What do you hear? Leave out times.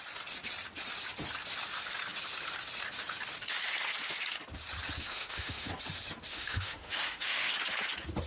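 Aerosol spray paint can hissing in repeated passes, broken by short gaps, as a base coat goes onto a rifle. Sharp clicks and low knocks come between and during the passes.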